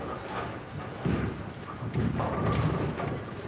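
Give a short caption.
Bowling alley: background voices, with scattered thuds and crashes of bowling balls and pins from the lanes.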